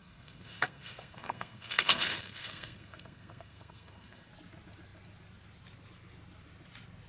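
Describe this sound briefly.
Thin plastic bag crinkling and small wiring parts being handled, in short bursts of rustling with scattered light clicks between them.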